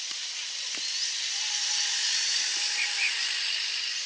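Steady outdoor hiss that swells a little in the middle, with faint distant calls.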